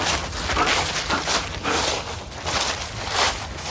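Footsteps through dry fallen leaves on grass: an uneven run of rustling steps, roughly two a second.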